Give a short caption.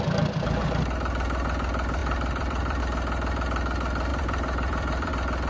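Tractor engine running steadily at idle, a recorded engine sound laid over a toy tractor.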